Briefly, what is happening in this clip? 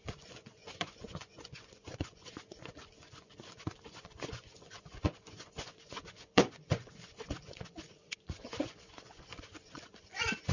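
Bun dough being kneaded by hand in a metal bowl.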